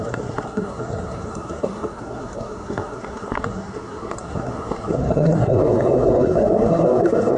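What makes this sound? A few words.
scuba bubbles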